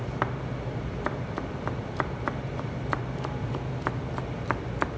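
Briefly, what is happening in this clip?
Chef's knife slicing a green chili into rings on a plastic cutting board.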